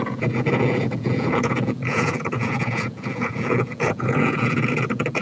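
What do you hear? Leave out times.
Fountain pen nib scratching across paper in a run of short strokes, with brief pauses between them.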